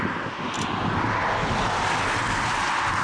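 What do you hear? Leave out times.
Jet airliner engines roaring as an Airbus A320 passes low on approach.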